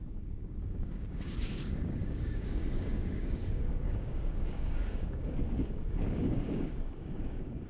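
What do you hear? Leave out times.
Airflow buffeting the microphone of a pole-mounted camera during a tandem paraglider flight.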